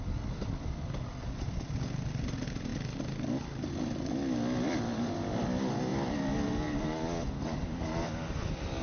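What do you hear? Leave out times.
Enduro motorcycle engine being ridden off-road, revving up and down with the throttle.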